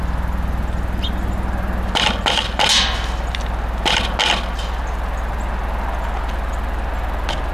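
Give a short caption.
Pileated woodpecker pecking at a suet block and seed on a wooden platform feeder: sharp knocks, some single and some in quick runs of two or three.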